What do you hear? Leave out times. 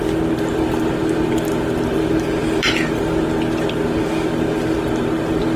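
Eating from a plate with a metal spoon: quiet wet chewing and small spoon-on-plate taps.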